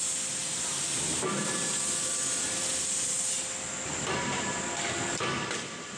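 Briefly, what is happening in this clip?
Drop-forging shop noise.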